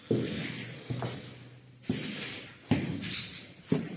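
Footsteps on a bare concrete floor: about five steps, roughly one a second.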